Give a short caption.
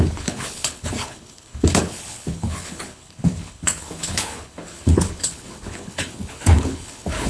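Footsteps of people climbing wooden stairs.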